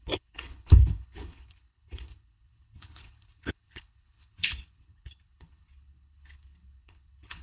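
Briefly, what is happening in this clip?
Metal parts of an Electric Hand cross-shift cylinder being handled and pressed together against its spring: scattered clicks and knocks.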